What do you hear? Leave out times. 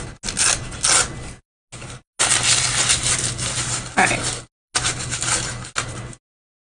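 Thin printed paper being handled, torn and crumpled by hand, in stop-start bursts of crinkling with brief silent gaps.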